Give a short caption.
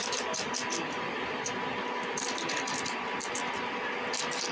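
Two guinea pigs chewing lettuce: runs of rapid, crisp crunching clicks over a steady hum.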